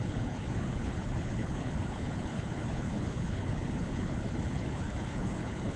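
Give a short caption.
Manavgat River's fast, turbulent water rushing and churning below the waterfall: a steady, deep, unbroken rush with no change in level.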